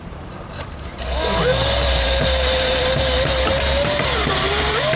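Cordless drill/driver driving a screw to hold a thin stone veneer piece: the motor spins up about a second in and runs with a steady whine, drops in pitch as it bogs under load near the end, then picks back up.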